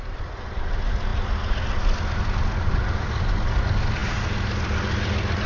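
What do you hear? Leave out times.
Blizzard wind blowing hard and steadily, with a heavy low rumble.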